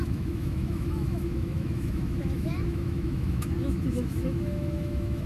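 Steady low rumble of an airliner inside the cabin as it rolls along the ground, its engines and wheels making an even drone with a constant hum, under faint passenger voices.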